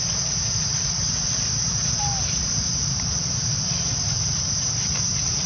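Steady high-pitched drone of insects in the forest, over a low steady rumble, with a faint short squeak about two seconds in.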